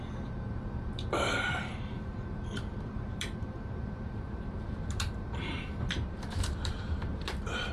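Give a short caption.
Pizza being eaten close to the microphone: chewing with crunches of crust and sharp mouth clicks.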